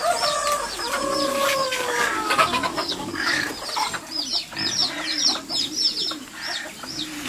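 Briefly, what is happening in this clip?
Free-range chickens clucking over a constant run of quick high peeping chirps.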